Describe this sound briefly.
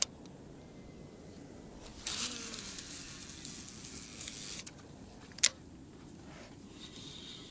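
A cast with a baitcasting reel: a sharp click.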